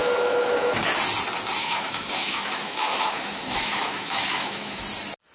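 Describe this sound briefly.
Fine-mist trigger spray bottle misting houseplants.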